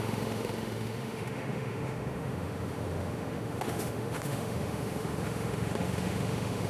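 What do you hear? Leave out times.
A small engine, typical of a groundskeeping mower, running steadily throughout.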